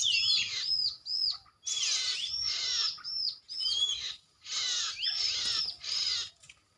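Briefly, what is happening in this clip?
Oriental magpie-robin (kacer) calls.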